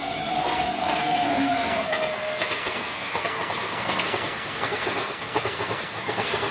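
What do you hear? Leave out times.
Indian Railways express train passing at speed close by.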